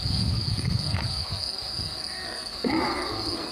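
Steady high-pitched insect chirring with an even pulse, over a low rumble during the first half. A brief faint voice comes in about two and a half seconds in.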